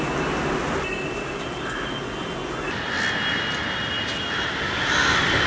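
Steady outdoor city background noise, a distant hum with no single event standing out, with faint high bird calls over it.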